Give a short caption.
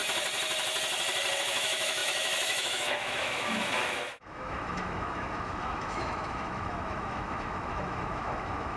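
Miniature sawmill's circular saw, driven by a scale steam engine, ripping steadily through a small log.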